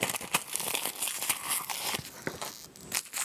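Mouth chewing a bite of rice wrapped in crisp roasted seaweed (gim), close to the microphone: a dense run of sharp crackles and crunches.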